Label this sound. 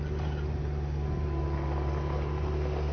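skid steer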